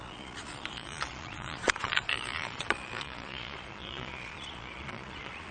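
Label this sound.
outdoor ambience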